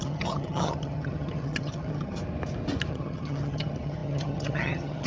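A steady low motor hum runs throughout, with scattered light clicks of chopsticks against a ceramic rice bowl and an aluminium pot.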